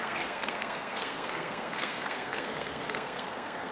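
Audience applauding: a steady patter of many hands clapping at an even level.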